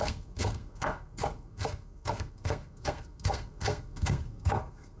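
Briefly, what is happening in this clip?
Chef's knife slicing a green bell pepper into strips on a wooden cutting board.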